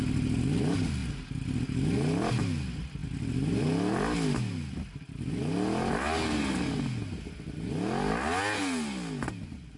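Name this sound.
motorcycle exhaust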